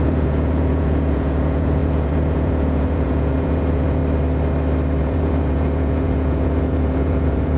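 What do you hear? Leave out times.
Aircraft engine drone heard inside the cabin in flight, steady and loud with a layered hum.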